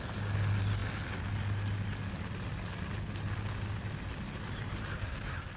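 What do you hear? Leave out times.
Water from a garden sprinkler pattering steadily on leaves, grass and soil, like rain, over a low steady hum that swells and fades.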